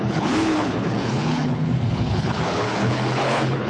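Bigfoot monster truck engine revving hard, its pitch rising and falling several times as the throttle is worked.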